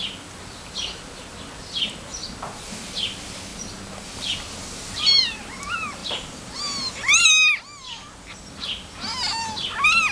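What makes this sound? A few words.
kitten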